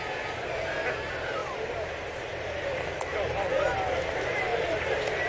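Ballpark crowd murmur with scattered distant voices, broken once about two and a half seconds in by a single sharp pop: a pitch smacking into the catcher's mitt.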